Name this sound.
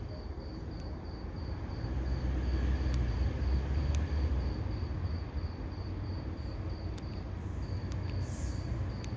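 cricket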